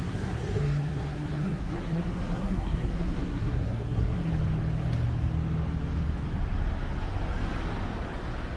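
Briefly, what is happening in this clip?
Steady low vehicle rumble, with a hum that drifts slightly in pitch.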